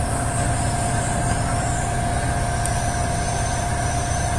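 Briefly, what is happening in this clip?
Electric bicycle hub motor running steadily under a potentiometer standing in for the broken throttle: a constant whine over a low hum, holding one pitch.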